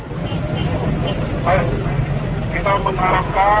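Voices of people talking in the background over a steady low rumble, as from a street with traffic.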